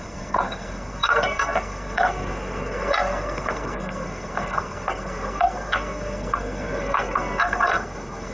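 About a dozen irregular sharp clicks and knocks close to the microphone, over a low steady hum.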